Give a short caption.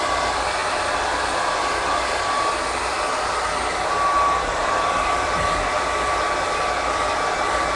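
Handheld hair dryer running steadily on its low setting: a rush of air with a thin steady whine.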